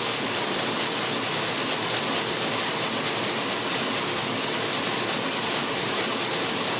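Heidelberg offset printing press running steadily, a dense, even mechanical clatter.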